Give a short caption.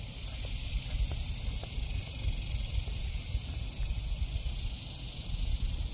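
Wind rumbling and gusting on the microphone outdoors, under a steady high hiss.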